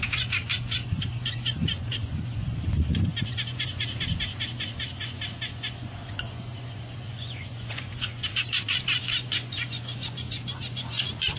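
Several bursts of rapid, high chirping calls from small animals, about eight to ten pulses a second, with a quieter stretch in the middle. A steady low hum runs underneath.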